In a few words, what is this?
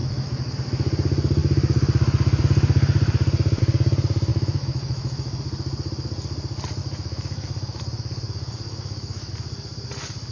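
engine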